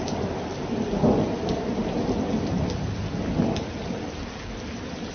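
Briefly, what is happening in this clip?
Thunderstorm: steady rain falling with thunder rumbling.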